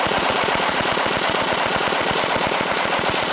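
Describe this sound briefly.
Hand-cranked Tippmann Armory 9mm Gatling gun firing long strings of rapid shots.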